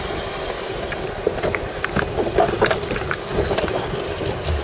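Jeep running slowly along a rough dirt track, heard from inside the cabin: a steady engine and tyre rumble with scattered knocks and rattles as it jolts over the ruts, most of them between about one and a half and three seconds in.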